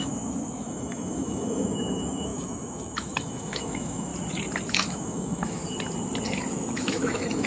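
Footsteps on a leaf-littered forest trail, faint crunches and scattered sharp clicks of dry leaves and twigs underfoot, over a steady high-pitched drone of tropical forest insects.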